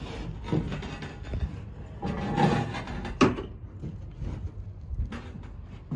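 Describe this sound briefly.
Knocks, scrapes and rubbing from a heavy cruiser motorcycle, a Honda Shadow 750 with its engine off, being walked backwards by hand over a wooden shed floor.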